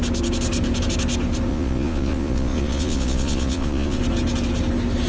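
Felt-tip marker colouring in on paper with quick scribbling strokes, in two spells with a pause between them.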